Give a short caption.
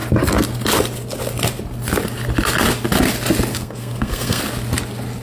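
Plastic shrink-wrap being ripped off a cardboard trading-card box and crinkled, in a run of short tears and rustles.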